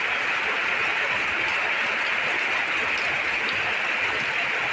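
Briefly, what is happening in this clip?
Heavy rain pouring steadily onto corrugated metal roofing, a dense, even hiss that does not let up.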